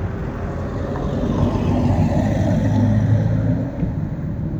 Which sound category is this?
Sound effects > Vehicles